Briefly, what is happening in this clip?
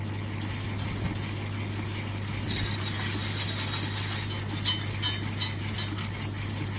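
Ruston Proctor portable steam engine running steadily, driving a cast-iron bandsaw through a long flat belt.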